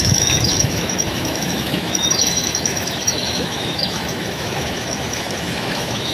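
Riverside ambience: a steady low rush from the flowing river, under an insect's thin, high, steady buzz and a bird's short chirps repeated every second or two.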